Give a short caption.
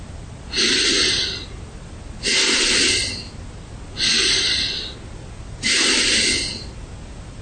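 A man breathing slowly and steadily through his nose while at rest.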